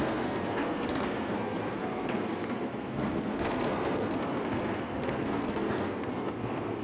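A concrete-framed building collapsing in a demolition implosion: a continuous loud rumble with sharp cracks scattered throughout.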